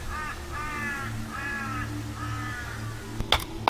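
A crow cawing, about five calls in a row, followed near the end by two sharp cracks.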